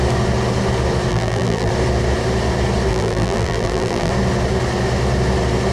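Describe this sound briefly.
Steady machine hum with a faint hiss and a few held low tones, unchanging throughout: background drone of a running appliance such as a fan.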